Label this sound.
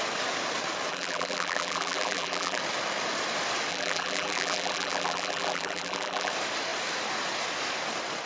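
firecrackers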